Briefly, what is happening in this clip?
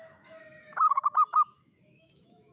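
Zebra dove (perkutut) cooing in phrases of rapid staccato notes, seven phrases in all.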